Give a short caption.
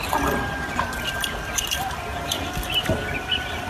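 Outdoor ambience over a low steady rumble, with birds calling and scattered light clicks and rustles as the nylon cast net and its sinkers pay out through a hand.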